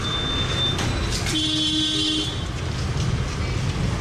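A vehicle horn honks once, held for about a second, over a steady rumble of street traffic.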